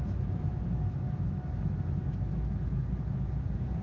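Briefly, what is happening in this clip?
Cabin noise inside an Embraer 190 jet airliner on final approach: a steady, loud low rumble of airflow and the turbofan engines. A steady whine runs through it and wavers slightly in pitch.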